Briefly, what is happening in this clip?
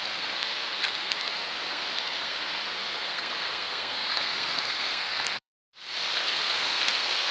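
Heavy rain pouring steadily, an even hiss with scattered drip ticks.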